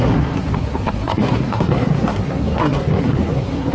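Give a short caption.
Distant aerial fireworks going off: irregular muffled booms mixed with a scatter of sharp crackling pops, over a steady low rumble.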